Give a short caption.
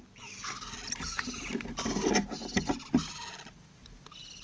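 Owlets shuffling and scratching about in a wooden nest box.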